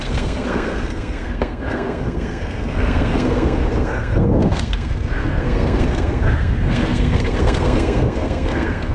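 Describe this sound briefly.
Wind rushing over the microphone mixed with tyre and frame noise from a 2017 Giant Trance 2 full-suspension mountain bike riding a dirt trail, with frequent short knocks and rattles over bumps.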